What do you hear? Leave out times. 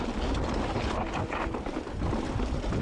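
Wind buffeting the microphone, with irregular footsteps on the trail.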